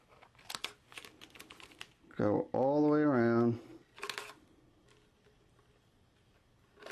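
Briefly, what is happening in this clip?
Scissors snipping notches into tape around a Reflectix cozy: irregular short, sharp snips with pauses between them.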